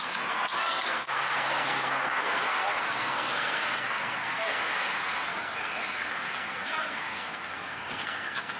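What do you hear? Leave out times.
Open-field ambience of distant indistinct voices calling.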